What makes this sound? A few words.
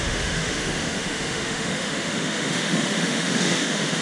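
ocean surf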